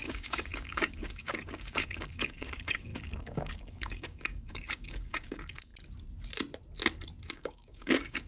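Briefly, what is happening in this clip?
Close-miked chewing of soft rice cakes and wide pasta in a creamy spicy carbonara sauce: a dense, uneven run of wet mouth clicks and smacks.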